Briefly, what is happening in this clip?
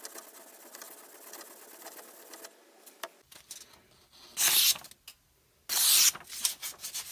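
A steel pocket-knife blade is stroked steadily across a whetstone.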